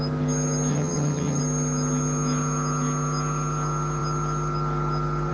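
Steady electrical mains hum with several overtones, with a faint high-pitched whine from about half a second in until near the end.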